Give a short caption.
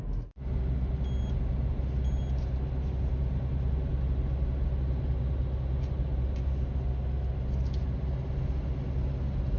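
Car cabin road and engine noise while driving: a steady low rumble.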